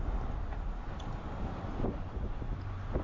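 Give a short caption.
Car moving slowly on a paved road, with a steady low engine and tyre rumble.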